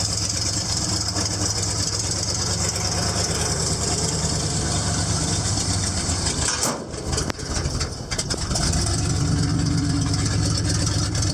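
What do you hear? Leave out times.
GMC 6500 grain truck's engine idling steadily.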